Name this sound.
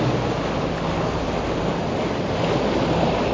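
motorboat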